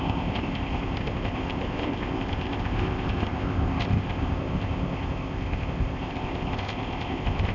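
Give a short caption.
Steady wind rush buffeting the microphone of a camera on a moving road bicycle, with road and tyre noise underneath and a few light clicks.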